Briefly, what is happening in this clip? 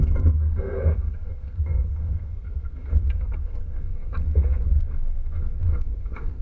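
Wind buffeting the microphone on a small sailboat under way, a steady low rumble, with water rushing and slapping along the hull.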